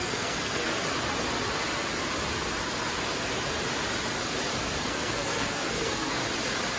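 Steady, even background noise of an indoor water park hall, from running water and the hall's ventilation, with no distinct events.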